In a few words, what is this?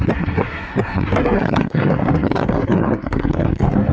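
wind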